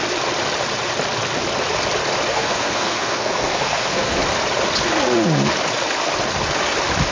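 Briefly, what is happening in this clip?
Steady rushing wash of rain and river water.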